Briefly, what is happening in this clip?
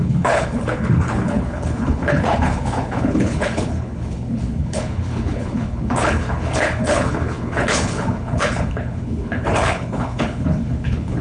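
Kittens playing on hardwood floor and rugs: irregular light knocks, scrabbles and patters of paws and batted toys.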